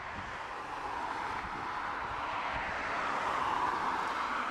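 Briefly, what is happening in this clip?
Twin jet engines of a Boeing 767-300ER airliner running as it rolls along the runway.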